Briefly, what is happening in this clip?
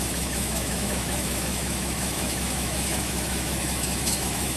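Heavy recovery truck's engine running steadily at a low idle.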